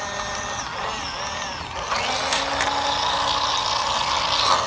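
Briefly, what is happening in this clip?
Small battery-powered mini beauty-sponge washing machine running with a velour powder puff in soapy water, its little motor whirring steadily; the puff is not being tumbled.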